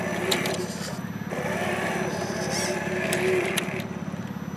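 RC4WD Trail Finder 2 1/10-scale crawler's electric motor and geared drivetrain whirring steadily as it crawls over boulders, with tires scrabbling on rock and a few sharp clicks.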